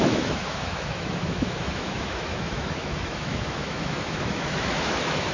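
Small waves breaking and washing up on a sandy beach, a steady surf rush with wind buffeting the phone's microphone, a little louder for a moment at the start.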